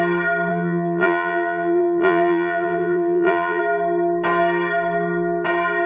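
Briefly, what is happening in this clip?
A large church bell, the great bell tuned to f', swinging and ringing alone.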